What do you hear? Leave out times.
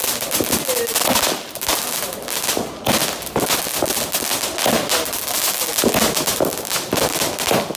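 Fireworks going off.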